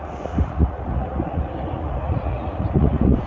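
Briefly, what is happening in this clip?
Wind buffeting the microphone outdoors: a low, uneven rumble with irregular gusty thumps.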